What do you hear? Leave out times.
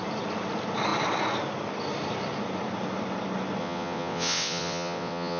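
Volvo VNM day cab tractor's diesel engine running at low speed.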